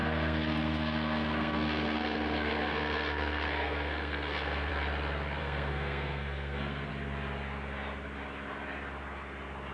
Soundscapes > Other
Small plane flyover 1
A small plane, most likely a Cessna, flies over the Riverdale neighbourhood of Whitehorse, Yukon on an August evening at around 10 p.m. Both the international airport and the Schwatka Lake float plane base are located near the neighbourhood, so small planes are constantly criss-crossing the local airspace at relatively low altitudes. Recorded on a Zoom H2n in 150-degree stereo mode.
plane, aviation, aircraft, flyover, yukon, propeller, field-recording, airplane, cessna